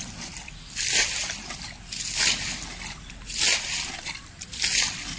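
Muddy water bailed out of a shallow pool with a plastic bucket, scooped up and flung out in a splash about every second and a quarter, five times. The pool is being drained to catch the fish in it.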